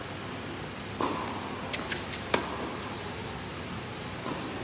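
Tennis ball struck by racket strings and bouncing on a hard court during a rally: several sharp pops, the loudest about two and a half seconds in, ringing in a large covered hall over its steady background noise.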